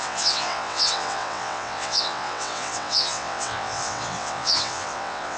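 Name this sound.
bird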